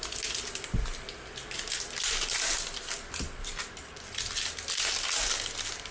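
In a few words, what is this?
card pack wrapper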